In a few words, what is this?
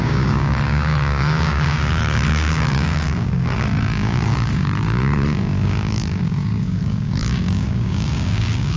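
motorcycle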